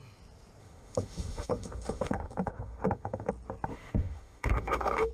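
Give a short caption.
Irregular knocks, taps and rattles of a landing net and fishing gear being handled against a kayak's hull, some knocks ringing briefly, over a low rumble of wind and water.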